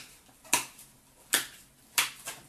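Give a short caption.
Irregular clicks and light clanks of small metal card tins being handled: lids opened and shut, tins set down and stacked on a glass counter.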